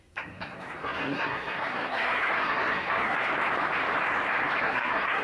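Audience applauding. It starts suddenly just after a moment of near silence and swells over the next couple of seconds into steady clapping.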